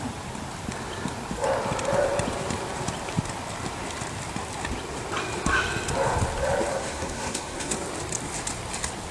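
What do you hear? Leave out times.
A horse's hoofbeats on a sand dressage arena, a soft steady footfall.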